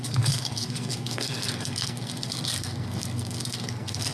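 Crinkling and crackling of a trading-card pack wrapper being handled and torn open, in a run of small crackles with the loudest about half a second in.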